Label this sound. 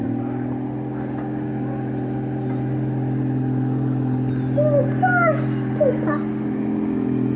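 jeep engine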